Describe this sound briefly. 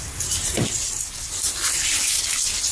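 Cardboard box inserts and phone accessories handled by gloved hands while unboxing.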